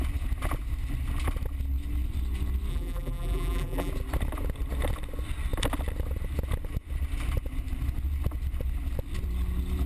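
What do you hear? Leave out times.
Race car's engine heard from inside the cabin while racing on a dirt track, its note repeatedly climbing and dropping as the driver accelerates, lifts and shifts gears, over a heavy low rumble. Frequent short knocks and rattles from the car as it runs over the rough surface.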